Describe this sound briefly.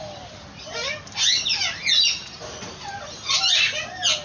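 Galahs calling: harsh, screechy calls from several birds, coming in three clusters, each of several quick calls.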